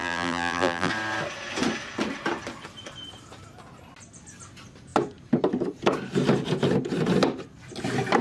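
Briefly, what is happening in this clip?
An electric power tool's motor running steadily.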